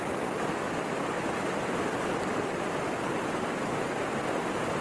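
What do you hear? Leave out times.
Steady rush of a fast, shallow mountain stream running over rocks.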